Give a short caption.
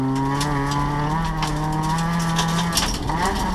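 Rally car engine heard from inside the stripped cabin at stage speed.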